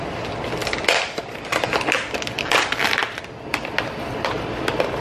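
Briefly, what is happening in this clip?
Sliced mushrooms being tipped from a plastic container into a pot of raw chopped vegetables: a run of irregular clicks and light taps over a steady low hiss.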